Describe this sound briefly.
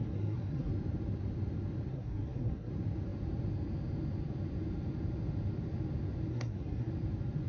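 Steady cabin drone of a Boeing 777-200ER on its descent to land, heard beside the wing: engine and airflow noise, low and even.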